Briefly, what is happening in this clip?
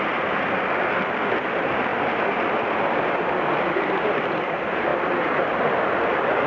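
O-scale model of a PKP SU46 diesel locomotive running along the layout track, with a steady, even running noise and no breaks, heard against the general hum of a busy hall.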